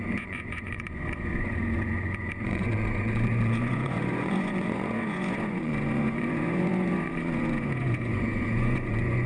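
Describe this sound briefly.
Honda CRF1000L Africa Twin's 998 cc parallel-twin engine running under way on a dirt track, its revs climbing and falling several times as the throttle is opened and closed, and otherwise holding steady.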